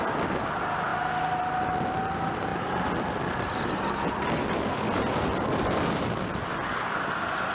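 Go-kart running at speed, heard from the driver's seat, with a steady loud noise under a thin motor note that climbs slowly in pitch for a few seconds and then fades out.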